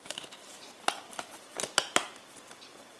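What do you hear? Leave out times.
Sharp plastic clicks and taps at irregular intervals as discs are pressed onto the centre hubs of a plastic Blu-ray keep case.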